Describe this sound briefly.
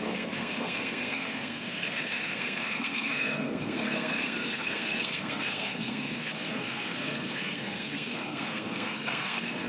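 Handheld electric aspirator blower running continuously, blowing dust out of a desktop computer and its cabinet.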